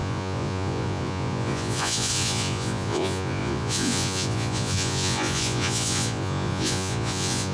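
Thin metallic heat-transfer foil crinkling and rustling as it is pressed and smoothed by hand and the iron moves over it, with several sharp crackles, starting about two seconds in. A steady low hum runs underneath.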